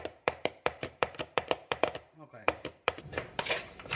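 Metal spoon clacking rapidly against a green plastic mixing bowl while tossing cut raw potato fries, about six knocks a second with a short pause a little past the middle.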